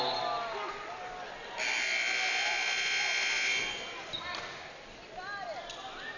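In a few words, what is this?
buzzer horn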